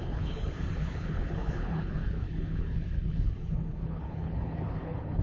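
Steady low rumble of street traffic, with a faint engine hum running under it.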